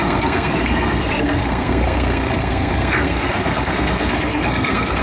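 Hydraulic breaker hammer on an excavator arm pounding rock, a rapid, steady hammering.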